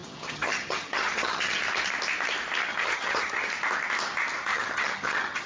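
Small audience applauding: dense hand-clapping that starts about half a second in and dies away near the end.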